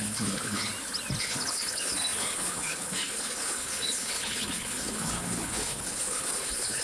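Bush ambience: a steady high insect buzz, with many short, quick bird chirps over it and one sharp click about one and a half seconds in.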